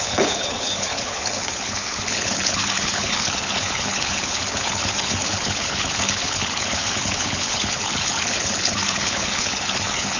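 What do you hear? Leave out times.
Hilsa and water-lily-stem curry boiling in a wide pan, a steady watery bubbling.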